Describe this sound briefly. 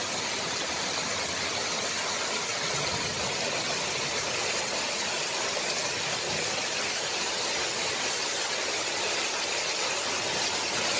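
Steady rushing hiss of torrential floodwater and heavy rain, broken by two abrupt cuts.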